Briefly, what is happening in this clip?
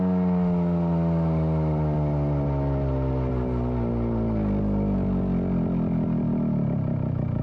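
TVS Suzuki Supra SS motorcycle engine running.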